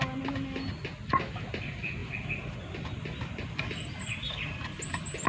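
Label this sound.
axe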